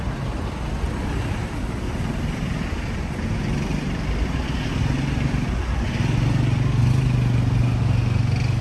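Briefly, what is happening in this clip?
City street traffic: vehicle engines running past.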